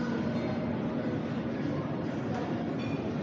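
Steady indoor shopping-mall din: a dense, even wash of background noise with a faint low hum through the first half.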